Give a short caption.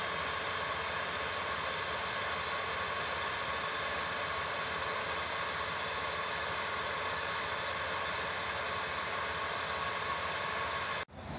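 Forestry fire truck's engine running steadily at a constant speed, a flat hum with hiss and a few steady tones.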